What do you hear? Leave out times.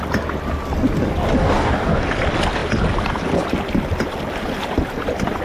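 Raft paddles stroking and splashing in river water beside an inflatable raft, with the river running and wind on the microphone.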